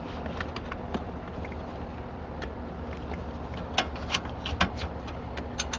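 Light plastic clicks and knocks of interior trim and upholstery pieces being handled and pressed into place on a pickup's rear cab wall. They are sparse at first, with a run of sharper clicks about three and a half to four and a half seconds in and two more near the end.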